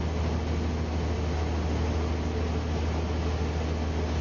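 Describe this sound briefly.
Sawmill band saw running with a loud, steady low drone from its drive, while a large log is fed through it on the carriage.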